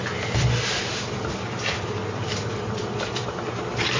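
Small 3D-printed plastic puzzle pieces clicking against each other and the wooden tabletop. There are a few faint clicks early on and a louder cluster of clicks about four seconds in, as pieces are picked from the pile.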